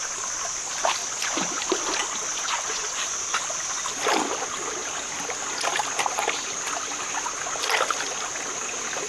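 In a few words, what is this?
water splashing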